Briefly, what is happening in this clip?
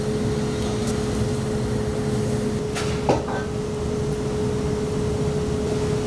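The cooking stove under a large wok of steaming soup, running with a steady hum and a held tone.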